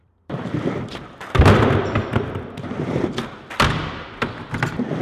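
Skateboard wheels rolling on a wooden mini ramp, starting suddenly about half a second in. Sharp thuds and clacks of the board and trucks hitting the ramp and metal coping come at about a second and a half, near four seconds and again near five and a half.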